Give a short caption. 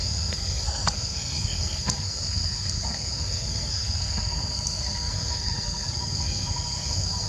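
Steady high-pitched insect drone, faint, over a low rumble of background noise.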